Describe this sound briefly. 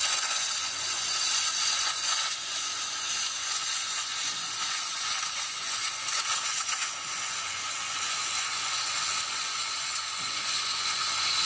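Electric welding arc burning steadily as a dense hiss while a weld is laid along a seam.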